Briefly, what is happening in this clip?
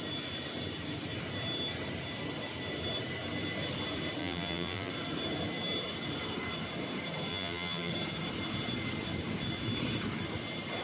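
Steady machinery noise of a running plastic sheet extrusion line: motors, fans and rollers, with several constant high-pitched whines over the din.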